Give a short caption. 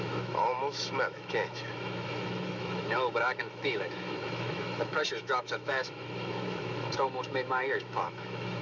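Motor cruiser's engines running with a steady low drone.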